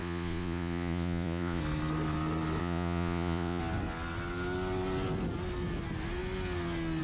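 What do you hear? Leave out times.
Suzuki GSX-R150's single-cylinder engine run hard around a track. The pitch repeatedly climbs under acceleration and swoops down on braking and downshifts, several times over.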